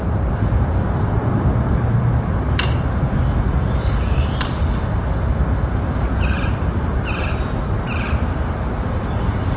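Outdoor ambience: a steady low rumble, two sharp clicks near the middle, then three short bird calls about a second apart.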